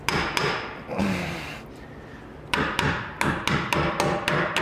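Hammer blows on a Chevy 1500 pickup's upper control arm, driving it into its frame mount: two strikes near the start, then a steady run of about three blows a second through the second half.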